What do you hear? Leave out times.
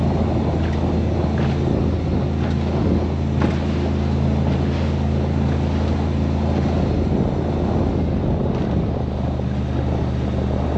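A 27-foot Baja powerboat's engine running steadily under way, with water and wind noise.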